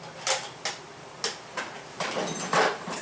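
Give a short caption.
Tools and workbench gear being rummaged through and handled.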